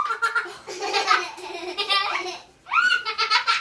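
Young children laughing and giggling in high-pitched bursts, one long run of laughter and then a second shorter one near the end.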